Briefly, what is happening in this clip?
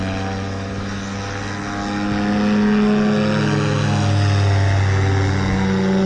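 Paramotor engine and propeller droning as it flies passes overhead, its pitch dipping and rising again several times as it goes by.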